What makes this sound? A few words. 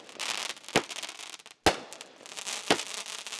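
firework cake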